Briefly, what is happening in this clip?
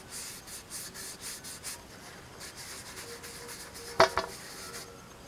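Cloth rag rubbing over a painted tin canister in repeated soft swishing strokes, blending oil-paint antiquing into the surface.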